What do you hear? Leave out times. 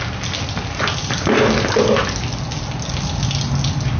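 Water splashing and dripping while a car is hand-washed.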